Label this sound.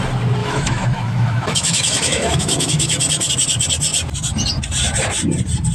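scraping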